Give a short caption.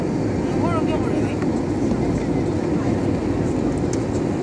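Steady turbofan engine and airflow noise inside the cabin of an IndiGo Airbus A320, heard from a window seat beside the wing, with one brief knock late on.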